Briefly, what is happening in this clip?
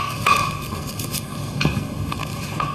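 Knife chopping fresh herbs on a cutting board: about ten scattered sharp knocks at an irregular pace, a few with a short ring.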